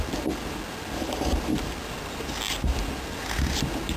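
Carving knife slicing and shaving a wooden block by hand: a series of short, uneven scraping cuts, roughly one every half second.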